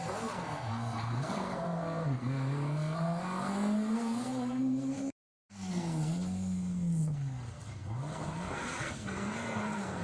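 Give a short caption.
Rally car engines at high revs, the pitch repeatedly dipping and climbing again as the drivers lift off, brake and change gear.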